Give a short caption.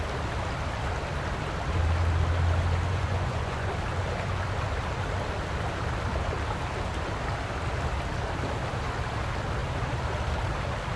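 Steady rushing of circulating aquarium water.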